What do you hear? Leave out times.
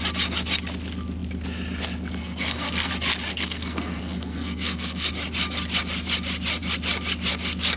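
Folding pull saw (Silky BigBoy 360) cutting through a branch in runs of quick, rasping strokes.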